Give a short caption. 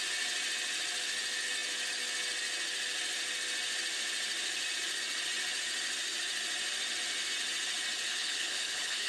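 CNC mill boring a cylinder in a Lotus 910 aluminium engine block: a steady machining whine with a high singing tone.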